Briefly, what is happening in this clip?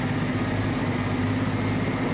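Liebherr R 964B crawler excavator's diesel engine running steadily, heard close up at the engine compartment.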